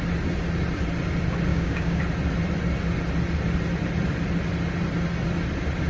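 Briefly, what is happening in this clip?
Steady low machine hum with a constant low tone, unchanging throughout.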